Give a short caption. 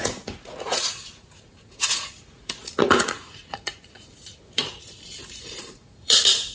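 Glitter, sequins and confetti sprinkled and poured from small plastic containers onto slime in a glass dish: a string of short crackling, rustling patters and light clicks.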